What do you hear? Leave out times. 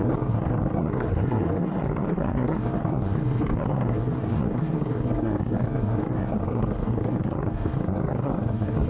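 Wind rushing over the microphone of a motorcycle on the move, a steady noisy roar with road and engine noise underneath.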